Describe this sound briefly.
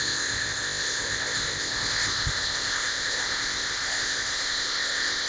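Steady loud hiss of steam escaping at the cylinders of Polish steam tank locomotive no. 5485, with no exhaust beats.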